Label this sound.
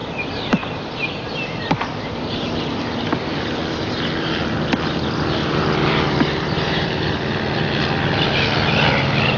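swingball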